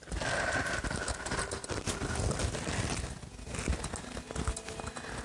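Rustling and scattered light knocks and crinkles of a person settling onto a yoga mat: bare feet and knees on the mat, clothing brushing, and small objects being handled.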